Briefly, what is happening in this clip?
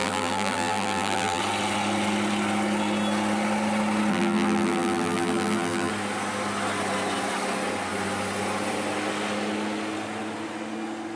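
Heavy diesel truck engine pulling steadily on a mountain climb. It grows louder as the truck approaches and passes close.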